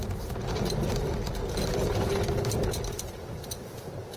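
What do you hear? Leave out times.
Low rumbling wind and vehicle noise with no clear pitch.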